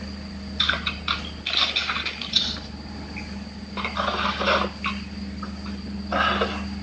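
Coloured pencil scratching on paper in quick back-and-forth colouring strokes, in three spells, over a steady low hum.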